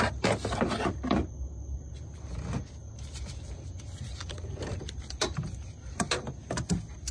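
Pliers and metal parts being handled in a car's engine bay: a series of sharp clicks, clinks and scrapes, busiest near the end, as the pliers are worked onto a coolant hose clamp.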